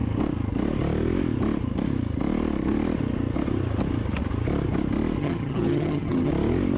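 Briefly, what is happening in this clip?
Dirt bike engine running under load on a trail, heard close from the rider's own Yamaha, its pitch rising and falling with the throttle.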